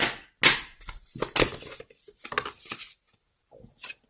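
A deck of Lenormand cards being handled: two loud, sharp snaps in the first second, then several softer clicks and taps until about three seconds in.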